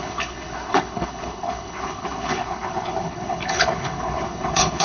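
Metal spoon stirring thick sauce in a stainless steel stockpot, with light scattered clinks against the pot. Near the end comes a quick run of about five sharp clinks.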